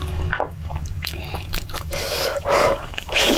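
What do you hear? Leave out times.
Close-miked biting and chewing of braised pork bone meat.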